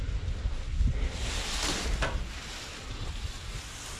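Low wind rumble on the microphone. About two seconds in there is a burst of rustling with a couple of sharp snaps, as someone pushes through plants after a garter snake.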